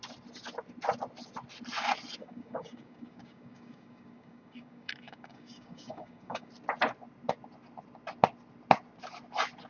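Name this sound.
paper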